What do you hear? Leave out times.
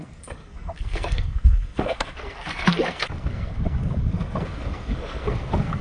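Wind and water noise aboard a fishing boat.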